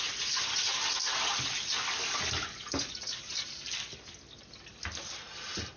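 Kitchen tap running for about three seconds as shredded cabbage is rinsed in a stainless mesh strainer, then shut off. A few short knocks follow as the strainer is handled.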